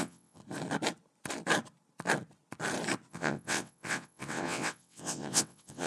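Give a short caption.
A pen writing on paper.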